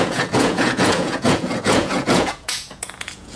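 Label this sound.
saw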